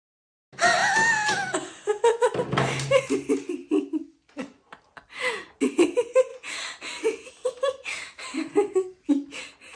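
Laughter in a long string of short bursts, starting about half a second in after a moment of silence.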